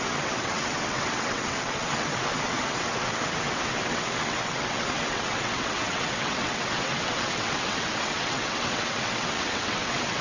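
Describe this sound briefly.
Brown floodwater pouring over a wide river cascade of rock ledges, the river in spate after heavy rain: a steady, unbroken rush of water.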